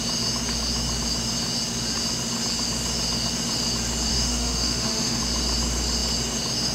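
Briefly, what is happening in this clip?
Tropical night chorus of insects: several steady high-pitched trills at different pitches, one of them pulsing rapidly, over a low rumble.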